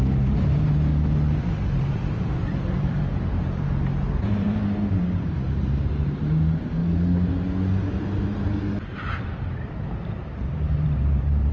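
Sports car engines running in street traffic, their pitch stepping up and down with the revs. The sound changes abruptly about four and a half and nine seconds in.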